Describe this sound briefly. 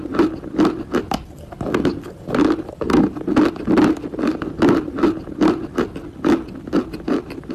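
Mouth-close crunching of dry Turkestan white clay.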